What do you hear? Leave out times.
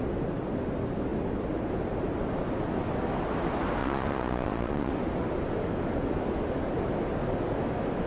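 Storm wind and heavy seas.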